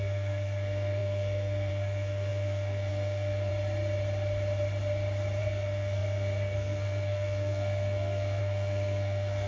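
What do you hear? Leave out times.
Primus RS16 commercial washer-extractor giving a steady low electrical hum with a constant mid-pitched whine above it, unchanging throughout.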